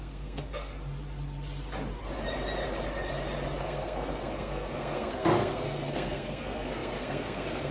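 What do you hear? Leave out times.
Fiber cement board painting line running: a steady machine rumble with a low hum that keeps cutting in and out.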